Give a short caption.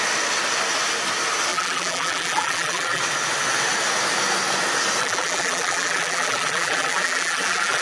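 Model railway train running on its track.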